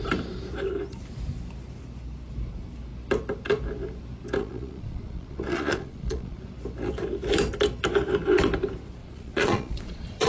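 Crescent wrench clinking and scraping against the stainless steel beer nuts on a keg line fitting as they are loosened, with scattered metal clicks and rubbing. The loudest clinks come about nine and a half seconds in.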